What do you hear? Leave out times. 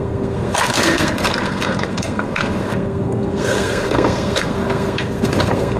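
Packets and plastic bags being rummaged through and handled: two spells of rustling with quick, sharp clicks and taps.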